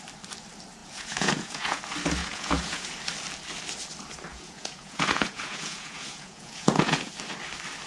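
Hands squeezing and crumbling gym chalk reforms coated in shaving foam: soft crunching and squishing, dulled by the foam, with louder crunches about one and a half seconds in, near the middle and about six and a half seconds in.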